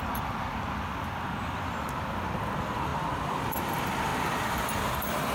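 Steady road traffic noise.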